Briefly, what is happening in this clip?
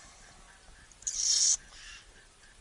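Starter motor cranking the 1948 Bedford's six-cylinder engine, which turns over without catching after sitting unused for years.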